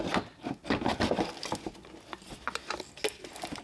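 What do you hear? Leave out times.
Irregular clicks, knocks and clinks as a fog light housing is worked out of a BMW E46's front bumper and handled, with a metal Phillips screwdriver held against the lamp.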